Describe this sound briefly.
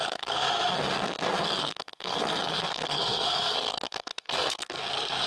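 Suction gold dredge running, heard underwater: a dense, steady noise of the motor and pump with gravel rattling into the suction nozzle, muffled by the water. It cuts out for a moment many times.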